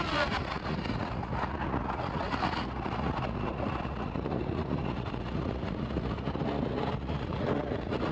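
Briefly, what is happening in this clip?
Riding-along sound from a camera on a moving sport motorcycle: steady wind rush on the microphone over the engine and road noise.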